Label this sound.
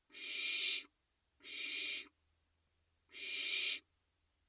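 barn owl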